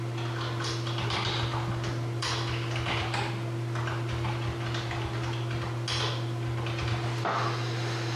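Scattered light clicks and taps of a computer mouse and keyboard being used to set up a randomizer, over a steady low electrical hum.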